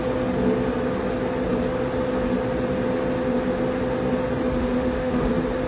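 A steady droning hum over a constant hiss, with no distinct events.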